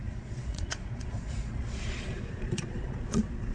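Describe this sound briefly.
Plastic Lego bricks clicking and knocking as pieces are pressed on and the model is handled. There are a few sharp clicks spread apart.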